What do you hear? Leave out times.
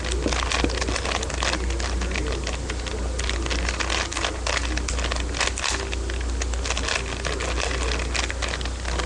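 Rubik's Cube layers being turned quickly by hand: a run of irregular plastic clicks and clacks, a few sharper than the rest, over a steady low hum.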